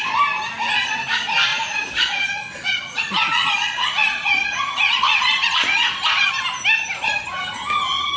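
A litter of six- and seven-week-old German Shepherd puppies yipping and barking all at once, with many short high-pitched calls overlapping without a break.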